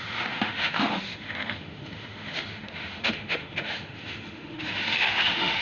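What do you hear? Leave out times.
Damp crushed charcoal being squeezed and crumbled by hand.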